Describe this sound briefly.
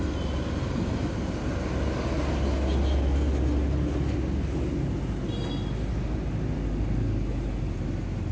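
Engine and road noise of a moving vehicle heard from on board, a steady low rumble with scattered rattles and knocks.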